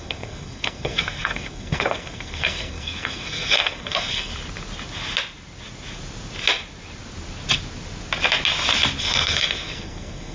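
Hands opening a Kokuyo Campus paper notebook and pressing its pages flat: short, sharp paper crackles and taps in two flurries, with a quieter lull in the middle.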